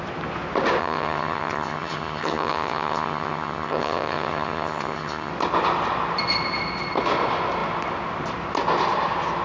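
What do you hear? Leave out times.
Tennis ball being hit back and forth in a rally.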